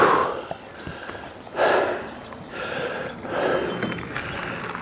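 A man breathing hard and audibly, a noisy breath about once a second, winded from a steep uphill hike.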